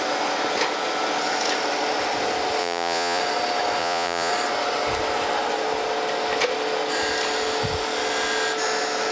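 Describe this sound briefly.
Landis surface grinder taking a light half-thousandth pass across straight edge castings on slow table feed. The wheel's hissing grind comes and goes at intervals over the machine's steady hum.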